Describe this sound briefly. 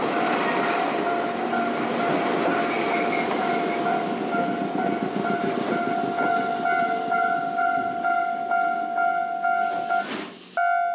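Japanese level-crossing warning bell ringing in a rapid repeating pattern while a Choshi Electric Railway train rolls through the crossing.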